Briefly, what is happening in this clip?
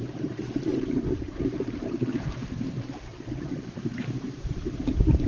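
Swimming-pool water splashing and lapping as a swimmer moves through it.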